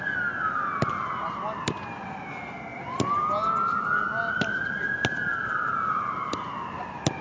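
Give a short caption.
A wailing emergency-vehicle siren.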